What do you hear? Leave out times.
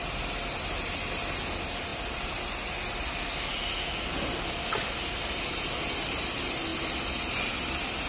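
Electric arc welding: the arc burning steadily, an unbroken hiss with a few small crackles.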